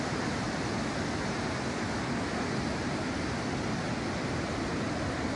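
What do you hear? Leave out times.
The Bad Gastein waterfall, a steep mountain cascade, rushing steadily at full flow: a loud, even wash of white water with no break.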